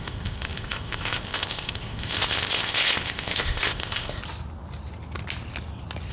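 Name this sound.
foil wrapper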